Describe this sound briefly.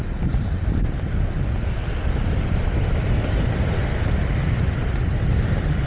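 Wind buffeting the microphone in gusts.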